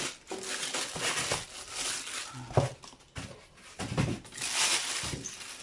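Clear plastic wrapping crinkling and foam packing blocks rustling as they are handled and pulled away, with a sharp knock about two and a half seconds in and a couple of duller thumps after.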